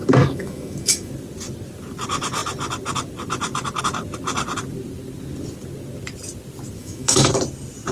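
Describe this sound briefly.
Colouring strokes scratching on a canvas.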